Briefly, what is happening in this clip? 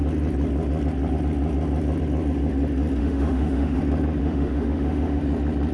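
Suzuki Pro Street drag motorcycle engine idling steadily, with a rapid, even pulse and no revving.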